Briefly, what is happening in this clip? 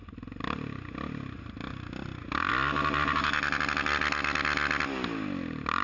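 Quad bike engine revving up and down as it rides.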